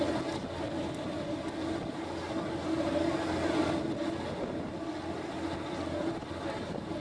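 Boat engine running steadily while under way: a constant drone with a steady hum, and a hiss of wind and water over it.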